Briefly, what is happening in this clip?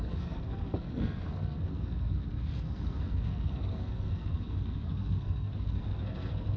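Steady low rumble of distant car engines and traffic.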